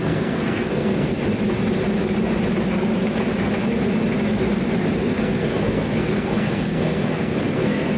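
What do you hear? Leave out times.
Stainless-steel drum chicken plucker (defeathering machine) running steadily: a constant low mechanical hum with a thin high whine above it.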